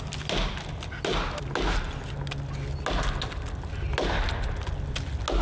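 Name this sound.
axe chopping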